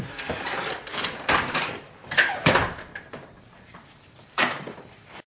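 A house front door and its lock being handled: a run of clicks, knocks and rattles, with one sharp click about four and a half seconds in. The sound cuts off suddenly near the end.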